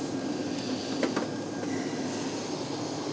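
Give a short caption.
Electric starter slowly cranking the cold three-cylinder diesel engine of a John Deere 820 tractor without it catching: the weak battery cannot spin the engine fast enough to start.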